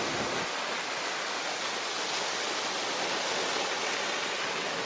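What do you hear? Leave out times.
Steady rushing of a small mountain waterfall at low autumn flow, its water splashing onto rocks.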